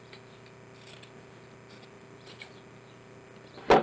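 Scissors snipping through a strip of velvet fabric, a few faint small clicks and rustles. A single sharp knock about four seconds in is the loudest sound.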